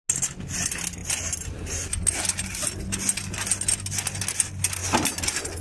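Wire brush scrubbing a spiral steel turbulator from a Fröling T4e wood chip boiler: a quick, irregular run of scratchy strokes as encrusted combustion ash is scoured off the coil.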